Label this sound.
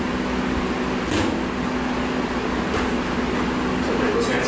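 boxing gloves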